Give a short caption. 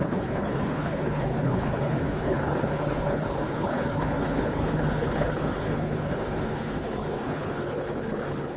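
Rega Eurocopter EC145 rescue helicopter running on a rooftop helipad, its turbines and main and tail rotors making a steady loud hum.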